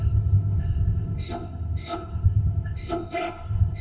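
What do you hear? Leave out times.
Metrolink MP36 diesel locomotive sounding its horn in a rapid series of short taps, many in quick pairs, over the steady low rumble of its diesel engine as it approaches and passes.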